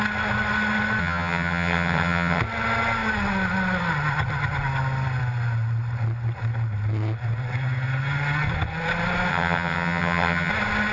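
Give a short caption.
Rotax Max 125cc two-stroke kart engine heard close up from on board, revving hard along the straights and dropping in pitch for the corners.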